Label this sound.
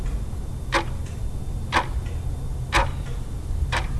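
clock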